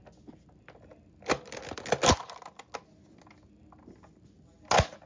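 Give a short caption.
Plastic Nerf Fortnite toy pistol being handled.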